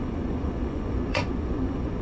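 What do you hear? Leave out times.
DiscoVision PR-7820 videodisc player's focusing mechanism clicking, five sharp clicks at uneven intervals over a faint steady hum. The clicking is the sign of a focus fault.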